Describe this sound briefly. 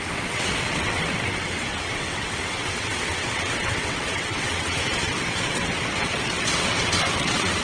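Metal balls rolling along the wire rails of a large marble run, a steady rattling rumble with scattered clicks.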